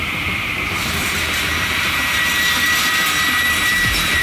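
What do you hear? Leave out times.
SEMAC SM-24 large-format cross-cut panel saw running, its blade cutting across a wooden panel with a steady high-pitched whine.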